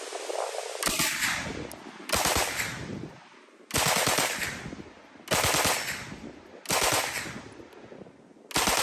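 Beretta 38/42 9mm submachine gun firing full auto in seven short bursts of a few rounds each, about one every second and a half, each shot-group ringing away after it. The rate of fire is low and slow enough to be controllable.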